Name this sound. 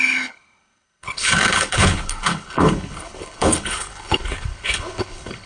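whistle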